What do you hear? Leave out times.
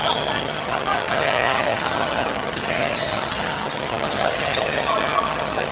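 Basketball bouncing on a hardwood court in a large echoing sports hall, with sneaker squeaks and players calling out.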